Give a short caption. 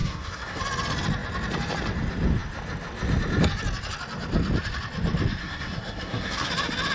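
The small electric motor and gearbox of a 1/16-scale RC rock crawler whining as it creeps up a rock crevice, over irregular low rumbles.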